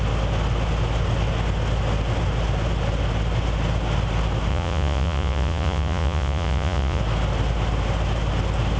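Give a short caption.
Loud, steady machine hum and drone, unchanged throughout, with a few faint clicks from wires being handled.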